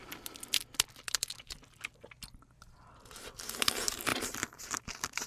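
Close-up crunching and cracking as a cooked, sauce-coated crab's shell is pulled apart by hand: a rapid run of sharp cracks, the loudest about a second in. Then wet chewing of the crab meat from about four seconds in.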